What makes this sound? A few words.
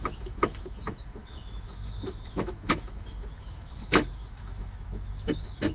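power drill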